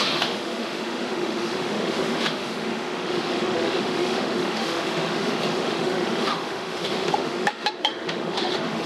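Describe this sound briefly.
High-flame gas wok burner running steadily as beef fried noodles are stir-fried.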